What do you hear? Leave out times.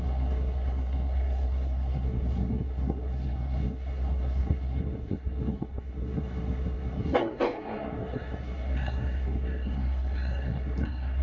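BNSF diesel freight locomotives running past with a double-stack container train, a steady low engine drone.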